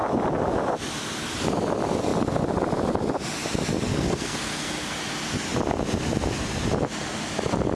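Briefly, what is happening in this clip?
Wind buffeting the microphone of a camera carried aloft under a parasail.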